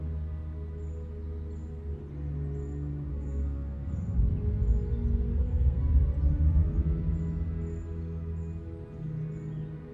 Bd Robert Barrier, Aix-les-Bains, France - Préparatifs Musilac
Au bord du Sierroz, essais de la sono du festival Musilac sur l'esplanade du lac du Bourget, avant cinq soirées fortes en décibels.